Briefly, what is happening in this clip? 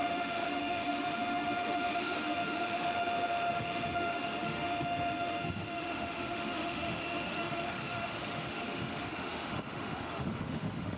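ICE high-speed electric train running past and away.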